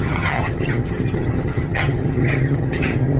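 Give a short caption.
A small dog and a Russian blue cat play-wrestling: scattered light clicks, scuffles and jingling.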